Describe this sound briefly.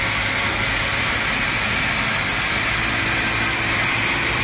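A machine running steadily with a hiss and a faint whine, like an engine idling.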